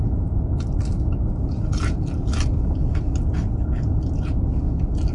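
A person chewing McDonald's French fries close to the microphone: soft wet chewing with a few short crunches, the two sharpest a little after one and a half seconds in. A steady low hum lies underneath.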